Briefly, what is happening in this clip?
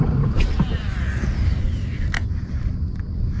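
Casting and retrieving with a spinning rod from a kayak: low rumbling handling noise from the rod and reel.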